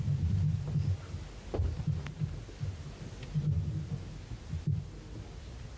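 Dull low thumps and rumbling from a stage microphone stand being handled and moved, with a few sharper knocks.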